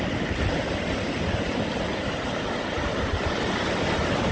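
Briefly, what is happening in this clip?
Ocean surf breaking and washing up the sand, a steady rushing noise with a low rumble.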